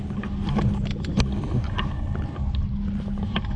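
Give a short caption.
Steady low hum inside an airliner cabin, with scattered clicks, knocks and rustling as passengers handle bags at the overhead bins.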